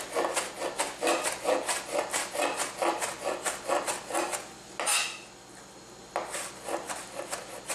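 Chef's knife dicing peeled Hatch green chilies on a white plastic cutting board: quick taps of the blade on the board, about four a second, pausing about five seconds in and then going on more softly.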